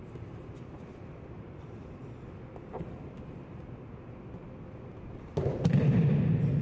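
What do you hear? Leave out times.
An aikido partner thrown repeatedly onto a foam mat.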